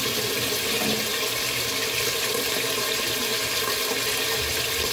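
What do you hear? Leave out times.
Tuna pieces frying in hot oil in a lidded pan: a steady sizzle with scattered pops and crackles of spattering oil.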